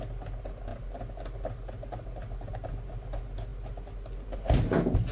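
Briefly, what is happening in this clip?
Small screwdriver turning screws into a laptop's plastic bottom case.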